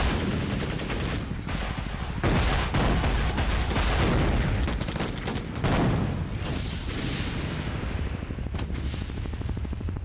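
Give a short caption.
Heavy battle gunfire.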